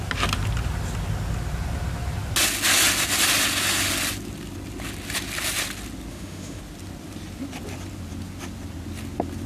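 A thin plastic bag crinkling and rustling as it is handled, loudest for about two seconds a third of the way in, with a few light knocks before it and one sharp tap near the end.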